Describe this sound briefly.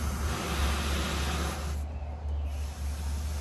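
Water from a garden hose spray nozzle hissing into a plastic pump-up tank sprayer as it is filled, over a steady low rumble.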